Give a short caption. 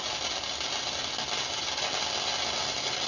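Flux-core wire-feed welding arc laying a bead on a steel mower deck.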